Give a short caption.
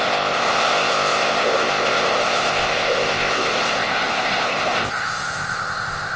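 Pyrotechnic red distress hand flare, a year past its expiry date, burning with a steady loud hiss and rush.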